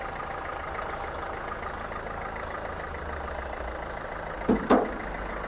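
Renault Duster's diesel engine idling steadily.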